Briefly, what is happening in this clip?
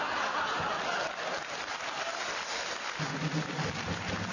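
Studio audience applauding, with some laughter mixed in.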